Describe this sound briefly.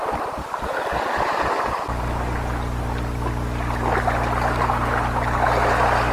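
A spinning reel is wound in against a hooked fish, over wind and sea noise.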